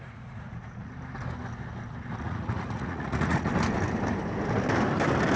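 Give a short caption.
Pickup truck engine working under load while its V-plow pushes snow.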